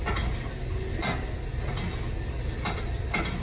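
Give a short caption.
Bowflex Blaze home gym's cables and handles being pulled through repeated exercise strokes, giving sharp, irregularly spaced clicks and taps from the pulleys and cable hardware.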